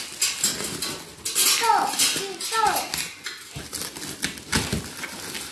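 Stretch-wrap plastic crackling and metal parts of a rice huller clinking and knocking as it is unpacked and assembled. Two short falling cries sound about one and a half and two and a half seconds in.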